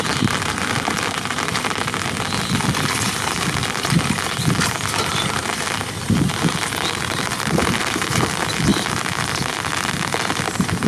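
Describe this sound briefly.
Steady rain, a dense patter of small drops, over shallow running water in a rice-paddy channel, with water splashing around hands and bamboo fish traps.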